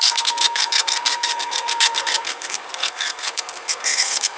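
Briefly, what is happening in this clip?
A flat shovel scraping and scooping dirt and grass clippings off a concrete sidewalk edge, in short irregular strokes.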